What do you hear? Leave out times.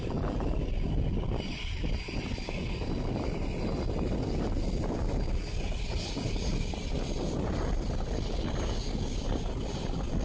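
Jet airliner engines heard as a steady, broad rumble while a twin-engine Boeing 737 climbs away after takeoff.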